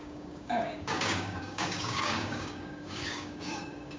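A glass baking dish sliding and scraping on a metal oven rack as it is pushed into the oven, in several short scrapes.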